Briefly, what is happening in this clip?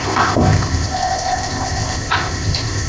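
Wooden spatula stirring a watery minced-meat and potato curry in a pot, with a couple of light knocks of the spatula against the pot, over a faint steady hum.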